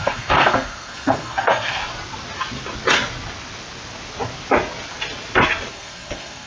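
Folded paper map leaflet being opened out and handled: a handful of short crackles and rustles of paper, the loudest about half a second and again nearly two seconds in.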